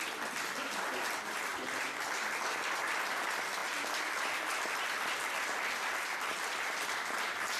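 Audience applauding steadily: many people clapping at once, a dense even patter that holds at a constant level throughout.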